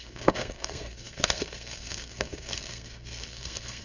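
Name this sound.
shrink wrap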